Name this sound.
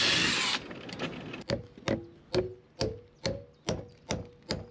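drill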